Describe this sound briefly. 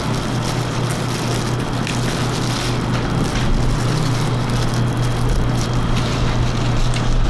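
Food-stall work sounds over a steady low hum.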